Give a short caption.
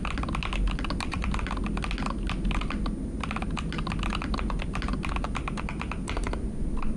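Continuous typing on a Scarlet TKL mechanical keyboard with Jwick Black linear switches lubed with Krytox, a POM plate in an O-ring mount and PBT keycaps.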